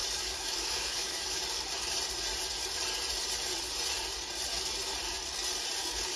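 Barwell stir-arm coffee roaster running, its rotating arm sweeping the beans around the hot pan with a steady rattling hiss over a low motor hum. The beans are late in the roast, about 17 minutes in.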